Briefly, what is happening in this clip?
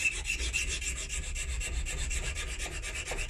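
Flat hand file scraping back and forth in rapid strokes across a stem clamped in a lathe chuck, a steady dry rasping.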